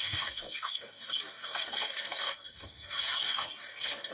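Sea water lapping and sloshing against the hull of a small outrigger boat, with irregular small splashes and drips.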